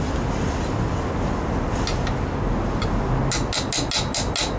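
Small metal clicks as a locking ring is worked by hand onto a motorcycle exhaust flange bolt: a few separate clicks, then a quick run of about five clicks a second near the end, over a steady low rumble.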